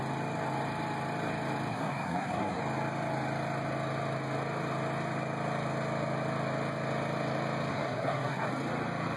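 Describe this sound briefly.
Engine-driven hydraulic power unit running steadily, driving the jacks that raise a house.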